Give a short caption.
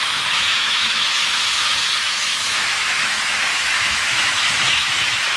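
HO-scale model trains running on sectional track: a steady rushing hiss of small metal wheels on the rails and the electric motors, with a faint thin whine that comes and goes.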